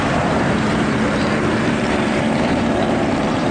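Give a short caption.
Road traffic going by close at hand: the steady noise of passing vehicles' engines and tyres.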